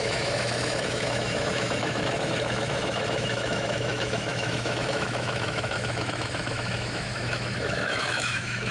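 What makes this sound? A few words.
toy train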